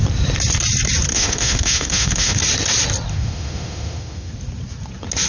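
Small hand spray bottle squirting onto a freshly dug, mud-covered coin to rinse it: a quick run of short hissing sprays, about three a second, for two or three seconds, then a pause and more sprays near the end.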